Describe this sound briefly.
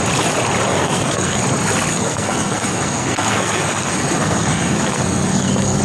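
Kayak paddle strokes splashing and water moving at the bank as a racing kayak paddles off and comes back, with a few sharper splashes.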